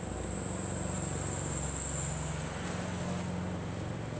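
A motor vehicle's engine running close by, its low note shifting and loudest for the first three seconds or so before easing off slightly.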